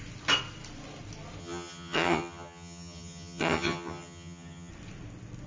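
Butter melting and foaming in a nonstick pan with a faint steady sizzle, broken by three sharp knocks of cookware. The loudest knock comes about two seconds in.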